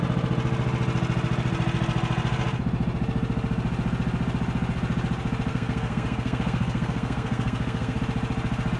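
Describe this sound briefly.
Woodland Mills HM130max portable band sawmill running steadily, its engine holding speed while the band blade saws along a log. The sound shifts in balance a few times as the listening spot around the mill changes.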